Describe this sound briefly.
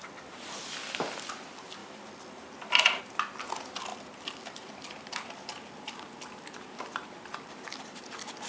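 Irregular plastic clacks and knocks from a Kyjen Star Spinner treat puzzle as a dog noses and paws its spinning layers, with the dog chewing treats in between.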